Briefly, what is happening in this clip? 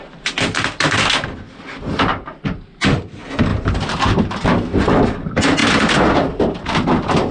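Thin embossed aluminium sheet being handled. Scattered knocks and taps come first.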